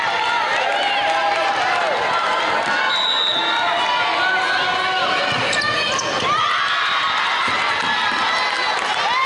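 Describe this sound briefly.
Volleyball match sounds in a gym: the ball being struck and bouncing on the hardwood court at intervals, over a constant chatter of players' and spectators' voices.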